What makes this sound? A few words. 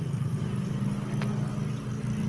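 dog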